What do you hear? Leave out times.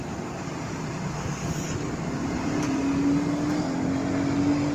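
An engine running, a steady hum over a low rumbling background.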